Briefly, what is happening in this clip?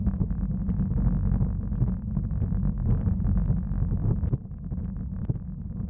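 Wind buffeting the microphone of a bicycle-mounted action camera while riding.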